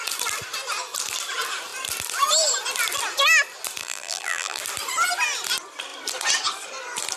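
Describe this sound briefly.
A circle of teenage girls playing a hand-clapping game: quick, irregular hand claps and slaps under overlapping voices calling out.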